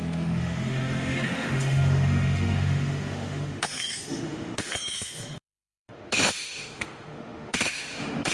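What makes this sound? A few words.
steel parts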